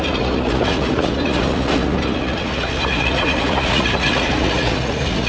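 Sri Lankan passenger train carriage running along the track, heard from its open window: a loud, steady rumble of wheels on rail with clickety-clack over the rail joints.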